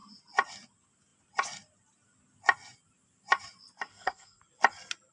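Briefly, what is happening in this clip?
Knife cutting shallots and garlic on a wooden plank.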